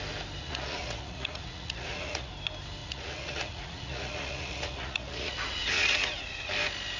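Electric hydraulic pump of a Hytorc torque wrench running with a steady low hum, with sharp clicks from the wrench. From about five and a half seconds in, the pump surges about every second and a half as the wrench cycles on the nut.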